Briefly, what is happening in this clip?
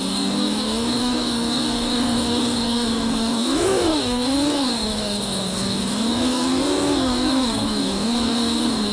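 FPV drone's electric motors and propellers, heard from its onboard camera.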